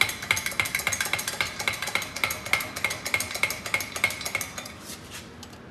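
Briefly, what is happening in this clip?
Steel parts and tools handled at a hydraulic shop press.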